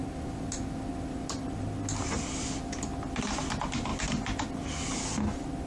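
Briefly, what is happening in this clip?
Computer keyboard typing: scattered single keystrokes and quick runs of key clicks, over a faint steady hum.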